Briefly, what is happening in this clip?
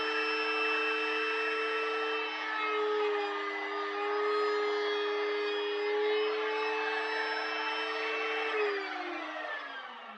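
Router mounted under a router table, running with a steady whine. Its pitch dips each time the bit bites into a plywood piece fed along the fence.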